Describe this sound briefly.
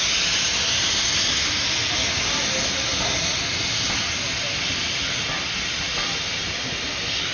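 Steam locomotive pulling a train out past the platform, with a steady hiss of escaping steam that builds as the engine draws near, is loudest as it passes, and eases as the coaches roll by.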